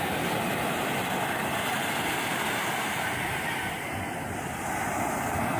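Ocean surf breaking and washing up the beach in a steady rush, with wind rumbling on the microphone.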